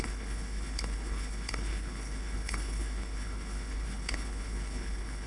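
Computer mouse clicking five times at uneven intervals, ticking checkboxes, over a steady low background hum.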